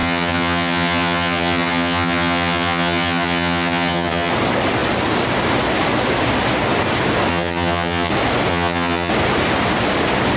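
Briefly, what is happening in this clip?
Small rocky stream rushing and splashing over stones in a steady, even wash of water noise.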